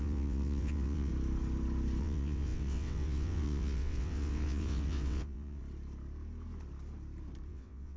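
Aprilia Storm scooter's engine running under throttle, with road and wind noise, on a dirt track. A little over halfway through it drops abruptly to a much quieter run.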